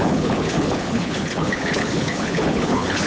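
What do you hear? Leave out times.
Steam-hauled train running, heard from an open carriage window: steady rolling noise with wheels clicking over the rail joints.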